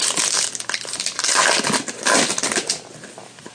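Wrapper of a Panini Prizm hockey card pack crinkling and tearing as it is handled and opened, in a run of sharp rustles for about three seconds, the loudest two near the middle.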